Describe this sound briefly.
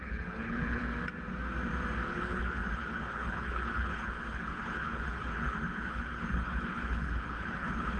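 Snowmobile engine running along a trail with a low rumble underneath.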